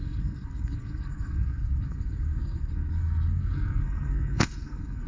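Wind rumbling on the microphone, then a single sharp crack of a slingshot shot nearly four and a half seconds in.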